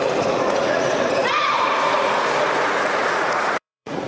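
Indoor badminton rally: racket hits on the shuttlecock, players' shoes squeaking on the court floor and voices in a large echoing hall. The sound cuts off abruptly just before the end.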